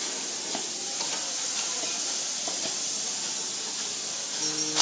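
Semi-automatic transformer tin-dipping machine working with a steady hiss and a few light clicks. Near the end, a short low buzz and one sharp click.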